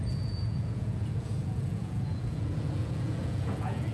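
Steady low rumble of busy street background noise, with a voice starting near the end.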